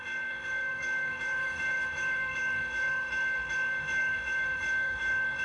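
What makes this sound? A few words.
crossing bell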